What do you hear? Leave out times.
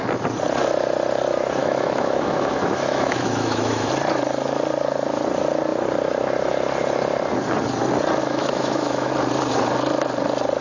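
Small off-road vehicle engine running steadily while being ridden.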